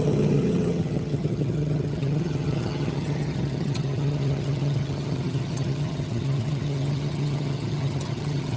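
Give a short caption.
Kia petrol car engine idling while its fuel pump fuse is being pulled to cut the fuel supply.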